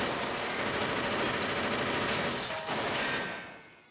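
A long burst of rapid gunfire that fades out near the end.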